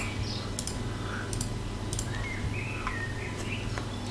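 Several faint computer mouse clicks over a low steady hum.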